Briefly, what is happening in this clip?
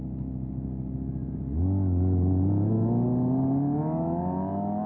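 Kawasaki ZX-25R's 250 cc inline-four through a Leo Vince GP Corsa Evo short full-system exhaust, very loud while riding: the revs fall and climb again and again, jumping at each gear change with a sharp crack.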